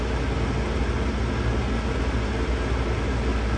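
Steady background hum and hiss of room tone, even throughout with no distinct events.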